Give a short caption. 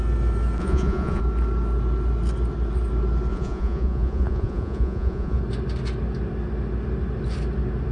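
Skid steer engine idling steadily.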